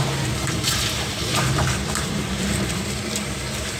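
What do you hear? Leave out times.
Rohu fish pieces in thick masala sizzling as they dry-fry in a kadai.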